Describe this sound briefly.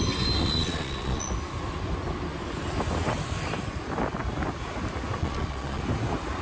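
Steady road noise from riding a motor scooter in traffic, with a heavy low wind rumble.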